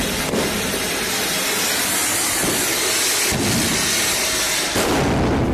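Ground fountain firework (flower pot) spraying a tall column of sparks with a loud, steady rushing hiss. It comes on suddenly at full strength and grows louder about four and a half seconds in before dying away.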